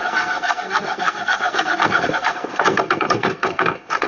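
Chef's knife chopping fresh parsley and dill on a wooden cutting board: a quick, even run of blade taps on the wood, coming faster and louder about three seconds in.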